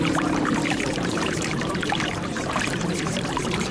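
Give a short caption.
Recorded running, trickling water, the masking layer of a subliminal audio track, with soft sustained low tones underneath.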